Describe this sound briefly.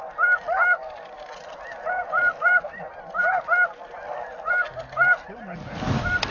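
Snow goose calls: a steady stream of high, evenly repeated honks.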